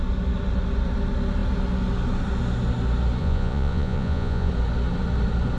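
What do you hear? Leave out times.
Steady low engine drone with a constant hum and a few steady tones, unchanging throughout.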